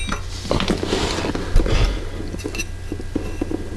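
Hands working a greased oil seal onto the rear output shaft housing of a Datsun 240Z four-speed transmission: soft rubbing and small clicks, with one dull thump about two seconds in.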